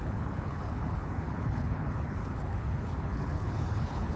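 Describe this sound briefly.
A steady low rumble with a faint, insect-like buzz of a distant FPV racing quadcopter.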